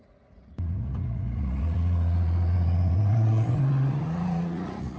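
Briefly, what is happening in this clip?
Engine of a rock-crawling Jeep Cherokee buggy on big tires running steadily at low revs while crawling over rock ledges.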